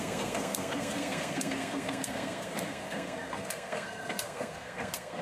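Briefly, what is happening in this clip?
Several New York, Susquehanna & Western diesel locomotives passing close by, engines running and wheels clacking over the rail joints.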